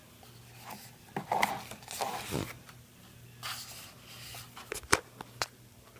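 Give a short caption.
Pages of a printed photo book being turned and handled: scattered soft paper rustles and rubs, with a sharp tap or two, over a faint steady low hum.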